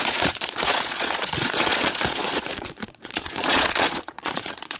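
Silver foil blind-box pouch crinkling as it is opened and crumpled by hand, a continuous crackle with short breaks about three seconds in and just after four seconds.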